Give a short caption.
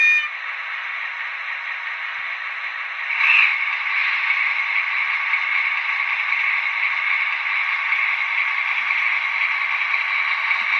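Diesel engine sound from an H0 model diesel locomotive's sound decoder through its small speaker, running steadily and thin, with no bass.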